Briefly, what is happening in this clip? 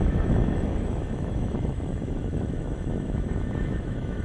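RC tricopter's electric motors and propellers whining in flight, the pitch drifting up and down as the throttle changes. Wind buffeting on the microphone rumbles loudly under it.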